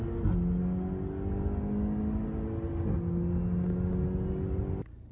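Car engine heard from inside the cabin under hard acceleration, its note climbing steadily in pitch and dropping twice, about half a second and three seconds in, as it shifts up through the gears. It cuts off suddenly near the end, leaving a quieter low hum.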